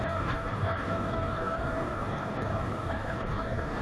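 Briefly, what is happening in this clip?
Bicycle riding on a concrete path, heard from a camera mounted on the bike or rider.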